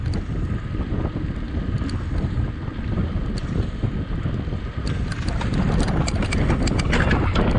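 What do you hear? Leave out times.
Wind rushing over the microphone of a camera carried on a mountain bike at speed, with frequent clicks and knocks from the bike rattling over the trail.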